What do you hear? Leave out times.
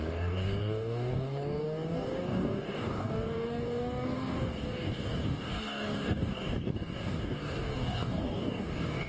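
Triumph Street Triple RX's 675 cc inline-three engine under way.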